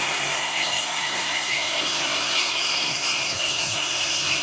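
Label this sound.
circular saw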